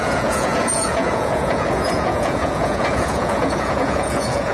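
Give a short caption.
Caterpillar D8R bulldozer's diesel engine running, a loud steady mechanical clatter with scattered ticks.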